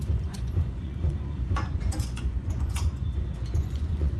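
Clothes hangers clicking against a garment rail as clothes are taken down and moved on the rack: a few irregular sharp clicks over a steady low rumble.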